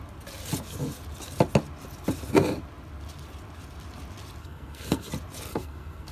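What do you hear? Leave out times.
Basil leaves being dropped and pressed by hand into a blender jar.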